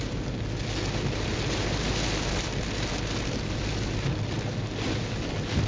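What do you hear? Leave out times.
Heavy rain beating on a car's windshield and roof, heard from inside the cabin, as a steady hiss. Several low rumbles rise over it.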